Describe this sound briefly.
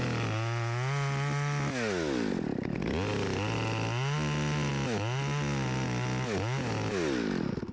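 Chainsaw cutting into a cottonwood trunk.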